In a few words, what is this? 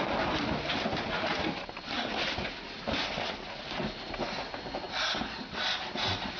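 cockatoo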